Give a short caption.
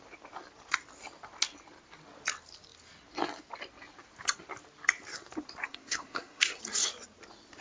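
A person chewing close to the microphone while eating rice and mithun meat by hand, with irregular mouth smacks and clicks.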